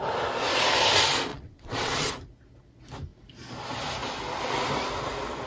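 A cardboard Hornby model-locomotive box being handled and turned round on a wooden desk: two short scraping rubs, then a longer, steadier rub of cardboard across the wood.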